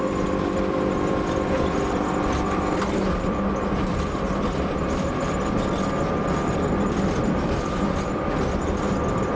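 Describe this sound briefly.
Fiat Seicento Sporting Abarth rally car's small four-cylinder engine pulling hard on a special stage.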